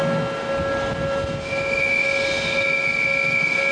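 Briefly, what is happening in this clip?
Japanese level-crossing warning bell ringing over and over in an even repeating ding.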